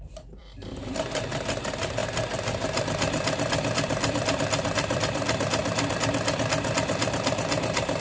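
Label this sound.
sewing machine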